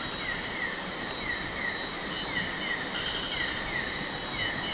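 Night-time chorus of crickets and other insects: a steady high-pitched ringing, with a short falling chirp repeated in quick runs, over a steady hiss.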